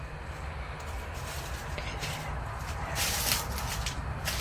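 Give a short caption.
Scattered footsteps and small knocks from people walking about in the dark, over a low steady hum.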